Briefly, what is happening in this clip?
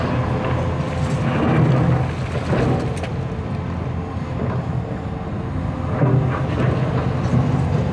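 Volvo EC480D excavator working: the diesel engine runs under load, rising and falling as it works, while the bucket scrapes and clatters through dirt and crushed concrete with repeated sharp knocks.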